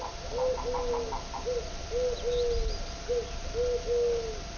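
A dove cooing: low, soft phrases of two or three notes, the last note drawn out, repeated about every second and a half. In the first second and a half a quick run of short, higher notes joins it.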